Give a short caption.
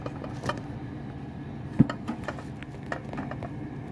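Dishes and utensils clinking and knocking now and then over a steady low hum.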